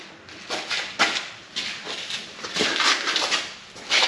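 Footsteps scuffing on a concrete floor, with the rustle of a handheld camera: a string of short, irregular scrapes about every half second.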